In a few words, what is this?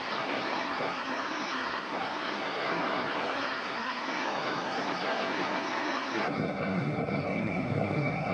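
lake waves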